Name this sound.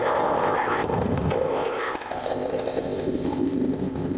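skateboard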